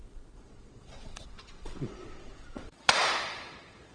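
Handheld camera being moved: small knocks and rustles, then a sudden sharp noise about three seconds in that fades away over about a second.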